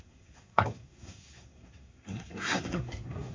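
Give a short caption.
Light handling sounds on a workbench.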